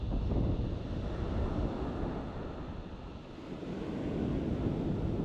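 Surf washing onto a sandy beach, with wind rumbling on the microphone.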